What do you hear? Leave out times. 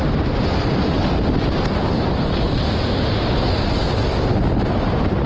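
Steady loud wind buffeting the microphone over the rush of water and spray from a Nacra 20 beach catamaran's hulls driving through the sea at speed in strong breeze.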